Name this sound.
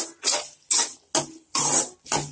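spatula stirring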